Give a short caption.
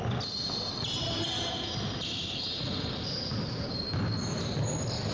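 Basketball game sounds on an indoor court: the ball bouncing with dull thumps, sneakers squeaking sharply and often on the floor, and players' voices.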